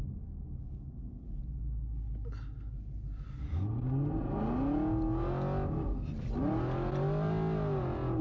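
Chevrolet Camaro SS 6.2 V8 with Kooks headers and Borla ATAK exhaust, heard from inside the cabin: a low idle rumble, then about four seconds in the revs climb under acceleration. The revs drop sharply once at an upshift, then rise again and ease off near the end.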